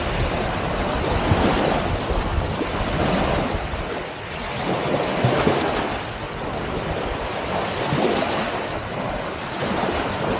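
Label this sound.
ocean waves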